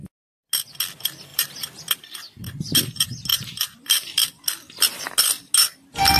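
Irregular series of sharp clinks and taps. Near the end a mobile phone ringtone starts playing.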